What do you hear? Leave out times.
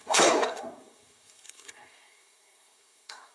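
Driver striking a golf ball into a simulator screen: one loud, sharp crack that rings briefly in the small room. A few faint clicks and a soft rustle follow.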